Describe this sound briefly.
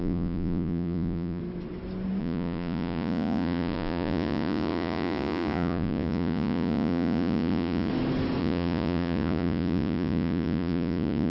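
Porsche 930 Turbo's turbocharged flat-six, heard from inside the cabin, pulling hard and climbing in revs.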